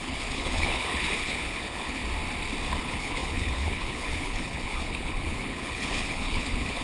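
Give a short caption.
River water rushing and splashing around a whitewater kayak as it is paddled downstream.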